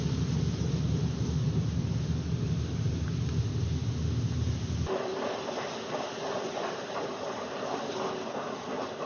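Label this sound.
reeds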